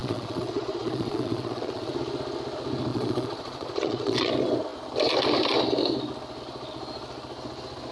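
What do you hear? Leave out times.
A vehicle running with a steady low hum while travelling.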